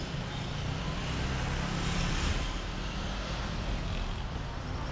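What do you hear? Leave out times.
Steady road-vehicle rumble with traffic noise.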